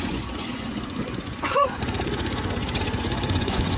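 Outboard motor on a small inflatable tender idling with a steady low rumble, and a short voice call a little under two seconds in.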